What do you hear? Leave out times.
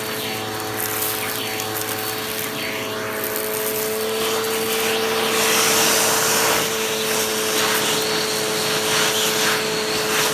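Vacuum cleaner running steadily with a constant motor whine while its hose and crevice tool are drawn over carpet.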